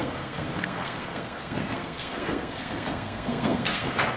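Hoofbeats of a ridden horse cantering on soft arena dirt, a steady rhythm of muffled thuds.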